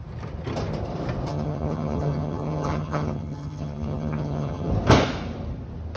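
Large corrugated-metal sliding shop door being pushed open by hand, rumbling along its track with rattles. It gives a loud clank about four and a half seconds in and another a second later.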